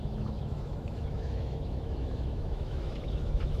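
Steady low rumble of water moving around a fishing boat, with no distinct events.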